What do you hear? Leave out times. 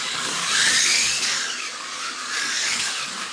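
Hornby Scalextric NASCAR slot car running laps: its small electric motor whines over a steady hiss.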